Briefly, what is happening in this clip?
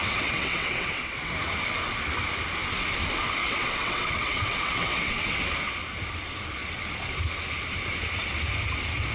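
Whitewater rapids rushing around a kayak: a steady hiss of churning river water that swells and eases a few times as the boat runs through drops and riffles.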